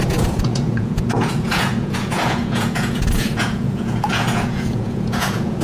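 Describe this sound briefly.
Cooking oil pouring from a plastic jug into a cast-iron pot.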